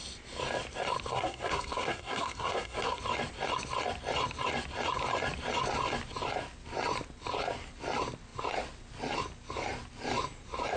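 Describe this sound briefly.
Smoothing plane blade clamped in a honing guide, worked back and forth on a 12000-grit waterstone.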